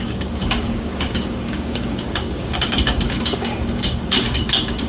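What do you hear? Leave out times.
Scattered light clicks and taps of a wire hook and steel fish tape working inside a roll-cage tube to catch a string.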